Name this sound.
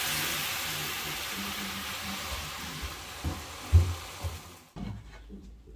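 frying food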